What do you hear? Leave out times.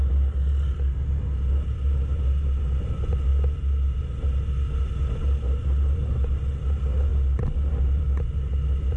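Steady wind rumble on a helmet camera's microphone while riding a Yamaha YZF-R3 at cruising speed, with the bike's 321 cc parallel-twin engine running evenly underneath.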